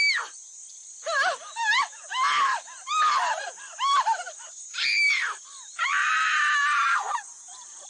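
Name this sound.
woman screaming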